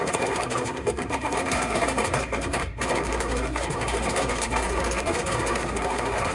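Handi Quilter Capri stationary longarm quilting machine stitching in stitch-regulated mode while the quilt is guided by hand, so stitches form only as the fabric moves. It runs at a rapid, even pace with a brief break about two and a half seconds in, and stops near the end.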